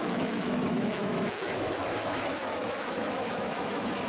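Lockheed Martin F-22 Raptor's twin Pratt & Whitney F119 turbofans running at high power as the jet pitches through a steep manoeuvre overhead. A loud, steady jet noise, easing slightly for a moment about one and a half seconds in.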